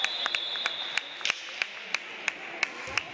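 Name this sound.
clapping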